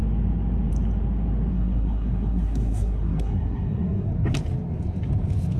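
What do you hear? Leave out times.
Car driving on rain-wet roads, heard from inside the cabin: a steady low engine and road rumble with tyre noise, and scattered sharp ticks throughout.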